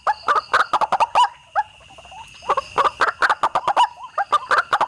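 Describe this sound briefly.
White-breasted waterhen calls, the ruak-ruak lure call.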